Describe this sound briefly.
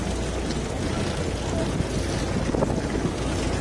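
Wind on the microphone over a steady low rumble aboard a small fishing boat at sea.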